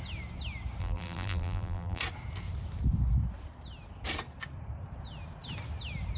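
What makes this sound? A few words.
shovel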